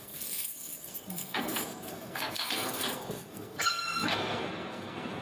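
A bunch of keys jangling while a padlock on a metal cell door is unlocked, with a quick run of metallic clicks and rattles. About three and a half seconds in comes one short, loud metallic ring as the lock comes free and the door is opened; the ring then fades.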